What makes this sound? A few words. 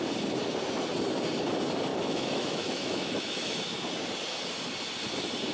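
steam locomotive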